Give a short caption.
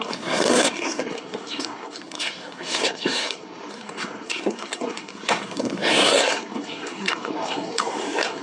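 Close-miked eating sounds: mouths chewing pork curry and rice eaten by hand.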